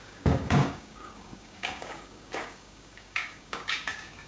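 Hard plastic knocks and clicks as the knob on a Stihl MS150 TC E chainsaw's top cover is turned and the cover is lifted off the air filter. Two louder knocks come about half a second in, followed by several lighter taps and clicks.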